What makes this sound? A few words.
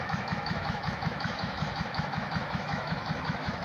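tractor engine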